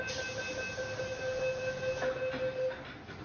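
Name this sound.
train doors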